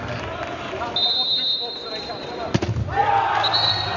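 Handball court sound: a referee's whistle blows a steady high note about a second in. A sharp ball bounce comes near three seconds, and a second short whistle near the end, over arena voices.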